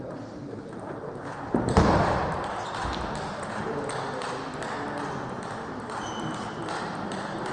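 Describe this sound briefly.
Table tennis being played: the plastic ball clicking sharply off rubber paddles and the table in quick exchanges, echoing in a large sports hall.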